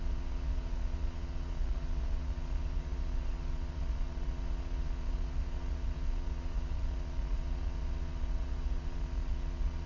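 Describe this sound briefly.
Steady electrical mains hum with a faint hiss, unchanging throughout: electrical noise picked up in the recording chain.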